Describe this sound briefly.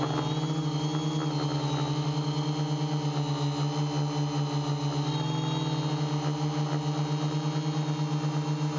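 Multirotor drone's electric motors and propellers, heard from the onboard camera: a steady hum made of several tones, whose pitch dips and recovers briefly a few times as the throttle changes.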